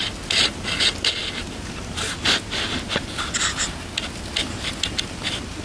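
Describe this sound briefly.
Fire crackling, with irregular sharp pops and snaps.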